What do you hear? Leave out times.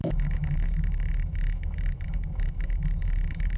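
Cabin noise of a Ford Windstar minivan driving on a dirt road: a steady, loud low rumble of engine and tyres with frequent small irregular knocks and rattles.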